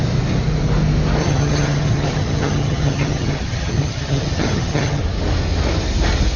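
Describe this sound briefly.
Freight train of two Class 66 diesel locomotives and de-icing wagons passing slowly and loudly.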